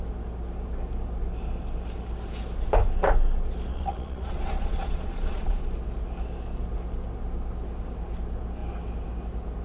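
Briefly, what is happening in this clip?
Steady low hum, with packaging being handled.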